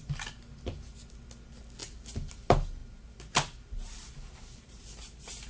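Trading cards being handled and flipped through by hand, with a faint rustle of card stock and a few short taps as cards are slid and set down, the sharpest about two and a half seconds in.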